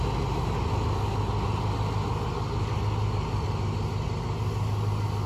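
Alstom diesel locomotive engine idling steadily with an even low hum.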